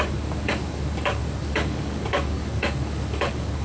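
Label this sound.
wall clock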